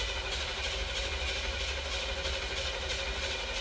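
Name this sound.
truck engine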